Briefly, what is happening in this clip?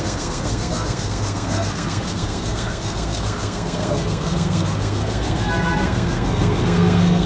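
Wet scrubber rubbing over a soapy motorcycle wheel rim and spokes by hand, a continuous scrubbing friction, over a steady low hum.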